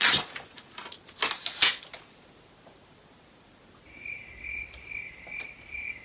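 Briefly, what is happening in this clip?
Two short crackles of sticky tape being handled on a CD.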